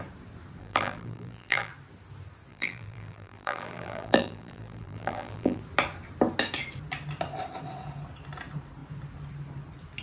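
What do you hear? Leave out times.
Steady high-pitched insect chirring throughout.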